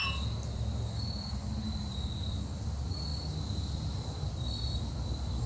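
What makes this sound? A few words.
beer glass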